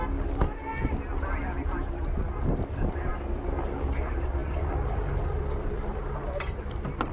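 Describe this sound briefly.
Steady low rumble of a helicopter overhead.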